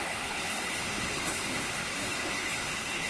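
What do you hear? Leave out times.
Diesel-hauled passenger train passing at low speed on a curve: wheels clack over the rail joints under a steady rumble, with a thin high squeal from the wheels.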